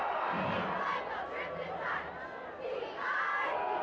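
Football crowd cheering and shouting after a touchdown, many voices at once, with a louder surge of shouts about three and a half seconds in.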